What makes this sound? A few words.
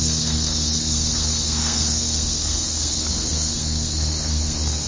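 insects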